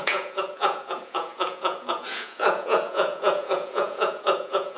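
A man laughing, a long run of quick chuckles with no words.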